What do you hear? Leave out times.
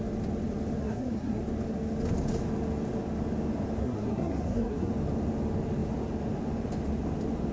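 Steady road noise inside a moving car's cabin: the engine and tyres make a constant drone with a low steady hum underneath.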